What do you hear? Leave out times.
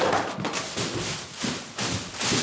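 Things being swept off a conference table by hand: a run of scuffing, rustling and clattering.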